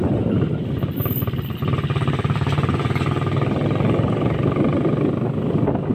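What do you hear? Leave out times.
Motorcycle engine running at a steady pitch while riding.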